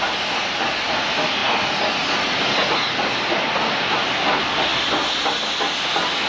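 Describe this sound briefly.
LMS Stanier Class 5 (Black Five) 4-6-0 steam locomotive No. 5231 moving slowly past, with a steady loud hiss of escaping steam over scattered faint clicks and knocks from its wheels and running gear.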